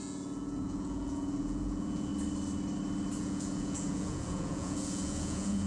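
Trolleybus in motion, heard from inside: a steady electric motor hum with a faint high whine over road rumble, growing a little louder in the first second.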